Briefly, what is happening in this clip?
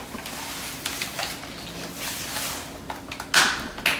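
Plastic RC car chassis parts being handled and worked on: scattered clicks and knocks.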